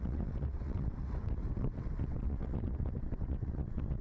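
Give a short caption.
A car driving on a road, heard from inside the cabin.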